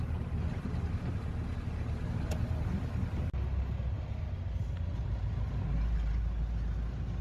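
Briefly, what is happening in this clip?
Agrale-based motorhome's engine running steadily while driving, heard from inside the cab, with tyre and road noise. The road noise gets louder and rougher at a few points.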